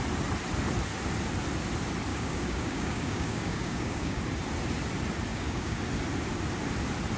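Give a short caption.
Heavy rain and strong wind of a thunderstorm.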